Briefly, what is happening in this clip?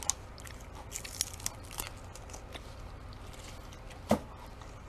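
A person chewing and biting food close to the microphone, with scattered crisp crunches and small mouth clicks.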